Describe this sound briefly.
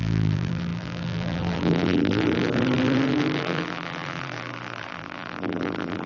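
Volkswagen up! TSI's turbocharged 1.0-litre three-cylinder engine, heard through a Milltek street exhaust, revving and accelerating. The pitch climbs and drops again and again.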